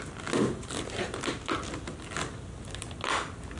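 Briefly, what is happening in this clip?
Thin clear plastic clamshell containers being handled and packed with cut cilantro microgreens: irregular plastic crinkles and sharp clicks, a few louder snaps, over a steady low hum.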